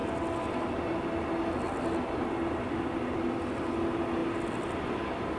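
BB 67400-series diesel locomotive hauling a freight train, its engine running with a steady hum over the rumble of the train.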